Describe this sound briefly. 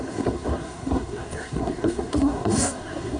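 Light handling noises at a table: scattered soft clicks and knocks.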